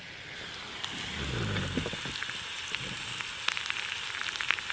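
Slices of pork frying in a cast-iron skillet: a steady sizzle with scattered small pops and crackles that come more often in the second half.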